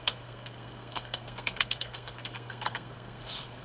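Typing on a computer keyboard: a quick, uneven run of keystrokes, thickest between about one and three seconds in, over a steady low hum.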